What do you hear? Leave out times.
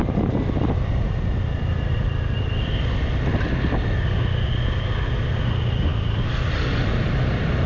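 Motorbike riding, heard from the rider's seat: a small engine running under a steady rush of wind and road noise.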